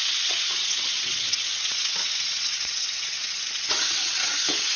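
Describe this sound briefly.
Marinated chicken pieces going into hot oil and frying.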